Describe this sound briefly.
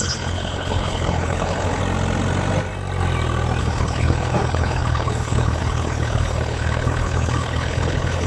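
Tractor engine running steadily at idle.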